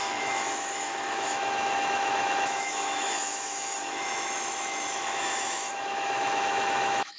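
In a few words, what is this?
sander and lathe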